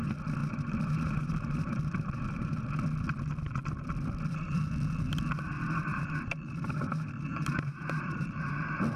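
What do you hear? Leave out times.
Mountain bike riding noise on an action camera: a loud, steady rush of wind and tyres with a constant low hum.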